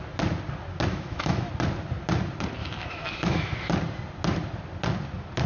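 Daytime aerial fireworks shells bursting in a rapid, irregular barrage of sharp bangs, about two a second, each ringing out briefly.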